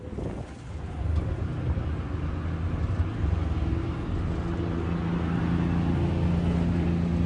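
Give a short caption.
Road traffic heard from inside an open-sided electric tuk-tuk while riding.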